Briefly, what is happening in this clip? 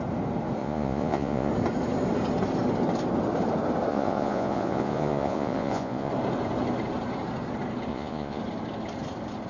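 Passenger coaches of a steam-hauled charter train rolling past at close range: a steady rumble with the clicks of wheels over rail joints.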